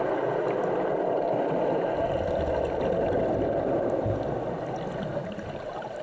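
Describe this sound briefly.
Underwater ambience from a scuba dive.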